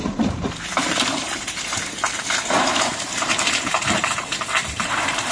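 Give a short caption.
Rustling and clattering of plastic sacks and household goods being rummaged through in the loaded bed of a pickup truck, heard as scattered light clicks and knocks.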